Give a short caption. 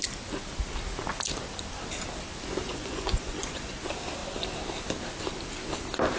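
Close-up chewing and biting of a roast dinner, with scattered light clicks of a metal fork on a wooden serving board.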